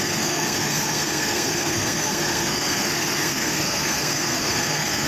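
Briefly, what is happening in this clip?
Large sawmill band saw running steadily and sawing through a log, a continuous loud high-pitched hiss from the blade and motor.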